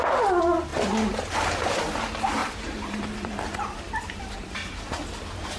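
Young Australian Shepherd puppies, about two and a half weeks old, whimpering: one loud cry falling in pitch just after the start, then a few soft short squeaks.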